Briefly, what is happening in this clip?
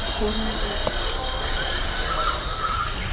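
Insects calling steadily at a high pitch, with faint distant voices now and then.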